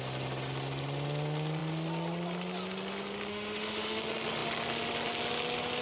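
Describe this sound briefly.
Holden VZ Commodore's V6 held at high revs while a rear wheel spins on a shredded tyre on dirt, with a hiss of flung dirt and gravel over the engine.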